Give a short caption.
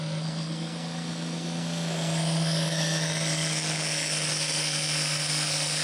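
International Pro Farm pulling tractor's turbocharged diesel engine revving hard at full power.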